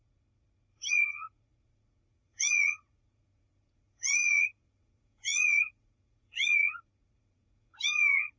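Young kitten mewing: six short, high-pitched mews, roughly one every second and a half.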